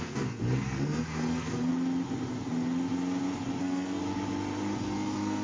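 1961 Ford Anglia's small four-cylinder engine pulling the car along at low speed, its pitch rising about half a second in and then climbing slowly as the car gathers speed.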